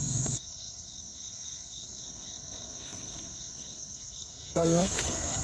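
Insects trilling: a steady high-pitched buzz with a faint regular pulse about three times a second. A man's voice comes in near the end.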